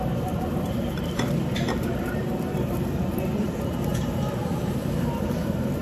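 Steady restaurant background noise with a few light clicks of metal chopsticks against food and lettuce, about one and a half, two and four seconds in.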